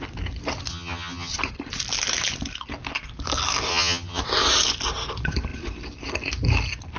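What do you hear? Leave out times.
Close-miked eating sounds: wooden chopsticks clicking and scraping on a plastic lunchbox tray, and crisp crunching and chewing of lunchbox food such as fried cutlet and seasoned laver with rice.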